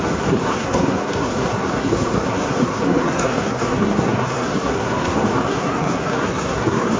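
Wind buffeting the microphone over the steady hum of the trimaran's motor as the boat moves along.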